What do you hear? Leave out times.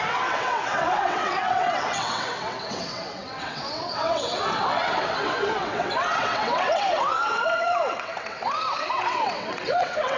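Sound of a basketball game in a gym: spectators' voices and shouts, with a basketball being dribbled and short squeaks from the players' sneakers.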